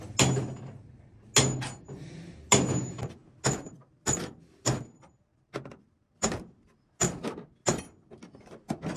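Hammer striking sheet metal on a truck cabin, about a dozen separate blows at roughly one a second, each with a short metallic ring. The blows come closer together near the end.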